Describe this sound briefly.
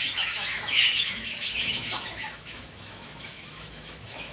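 Lovebirds chattering in shrill, high chirps that come in bursts, with wings fluttering as they hop between perches.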